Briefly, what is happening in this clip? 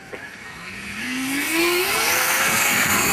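HobbyKing BAE Hawk RC jet's electric ducted fan whining steadily at low throttle.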